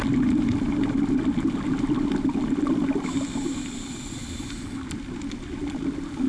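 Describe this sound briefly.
Scuba diver's regulator breathing underwater.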